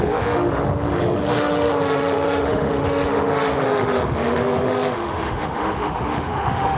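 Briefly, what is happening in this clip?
Supercharged racing powerboat engines running hard, the note rising and falling as the boats pass.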